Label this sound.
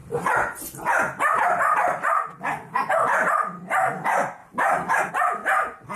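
dog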